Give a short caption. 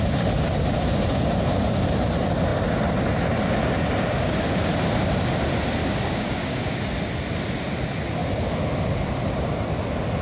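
Ocean surf breaking on a beach: a steady rush that swells a little and eases again as the waves come in.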